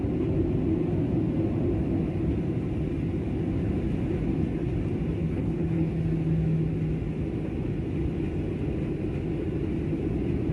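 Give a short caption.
Steady cabin noise inside a Boeing 737 MAX 9 taxiing, its CFM LEAP-1B engines at idle thrust: an even low rumble.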